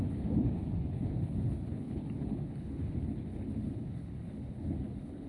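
Rolling thunder: a long, low rumble that swells to its loudest about half a second in, rises again briefly near the end and then fades.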